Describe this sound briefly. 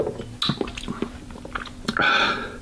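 A man swallowing milk from a glass.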